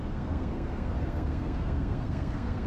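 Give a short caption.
Steady city street traffic noise, an even low rumble with no single event standing out.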